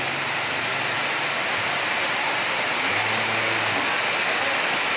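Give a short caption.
A steady, even rushing noise.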